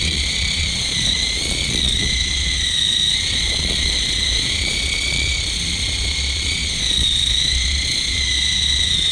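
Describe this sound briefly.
Small RC toy helicopter's electric motor and gears whining, heard from a camera mounted on the model.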